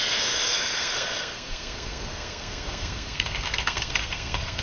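A steady tone for about the first second and a half, then a quick run of computer keyboard keystrokes about three and a half seconds in.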